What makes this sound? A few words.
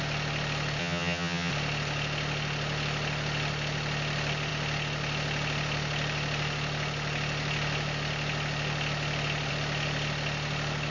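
tractor engine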